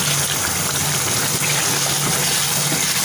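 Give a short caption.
Chicken masala sizzling and bubbling in oil in a nonstick kadai as it is stirred with a wooden spatula: the gravy is being cooked down to a thick, semi-dry fry.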